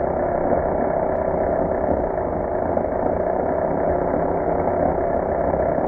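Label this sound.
power tool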